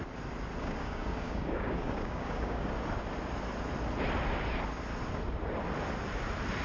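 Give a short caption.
Suzuki DR650SE's single-cylinder engine running through an FMF exhaust with a Powerbomb header while riding at road speed, with wind buffeting the microphone.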